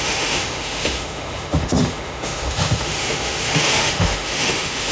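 Clear plastic packaging rustling as a wrapped bag is handled inside a cardboard box. A single sharp thump comes about two seconds in.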